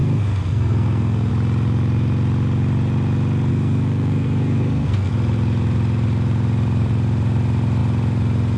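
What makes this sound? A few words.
motorcycle engine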